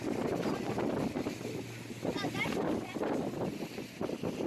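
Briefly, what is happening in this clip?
Wind buffeting the microphone aboard a small open passenger boat under way, over the low steady hum of its motor.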